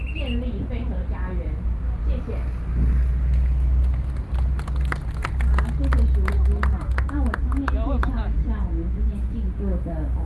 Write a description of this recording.
the event to stage 24-hour hunger strike, against nuclear power, Sony PCM D50 + Soundman OKM II